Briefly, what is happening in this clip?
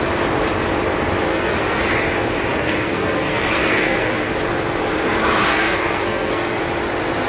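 Engine hum and road noise inside the cabin of a large vehicle, a bus or truck, driving steadily through traffic.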